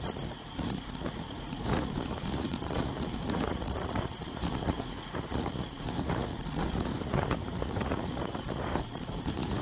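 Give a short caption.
Road bike riding at about 30 mph: wind rushing over the bike-mounted camera's microphone and tyres running on asphalt, with a constant rattle of the camera and bike over the road surface.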